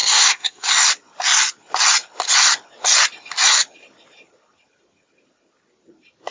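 Steel file scraped back and forth across the wire bristles of a file card, about two strokes a second, then a pause of about two seconds and two more strokes near the end: brushing filings out of the file's teeth to keep it from clogging.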